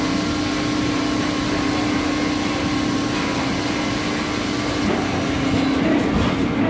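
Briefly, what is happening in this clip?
Husky HyPET 400 PET preform injection molding machine running in production: a loud, steady machine hum with a constant drone and an even wash of mechanical noise.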